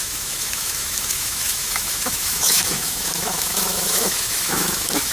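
Piglets grunting softly among rustling straw bedding, with a brief louder noise about two and a half seconds in. The sound cuts off abruptly just before the end.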